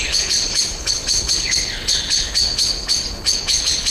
Cold summerday in forest, Taavi Tulev